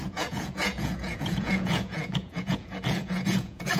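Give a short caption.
A farrier's rasp filing the outside of a freshly shod horse's hoof in quick, repeated back-and-forth strokes, finishing the wall after the nails are clenched.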